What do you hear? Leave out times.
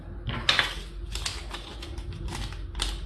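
Hard plastic toy track pieces clicking and clattering in the hands as a length of flexible track is handled and snapped into its plastic end pieces. The sharp clicks come at an uneven pace.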